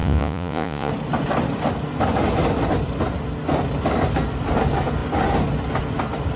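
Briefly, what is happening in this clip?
A Forestwest 120mm wood chipper's 15 hp petrol engine runs steadily.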